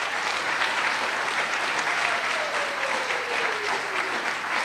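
Audience applauding and clapping steadily after a spoken-word poem. One long tone falls slowly in pitch over the clapping.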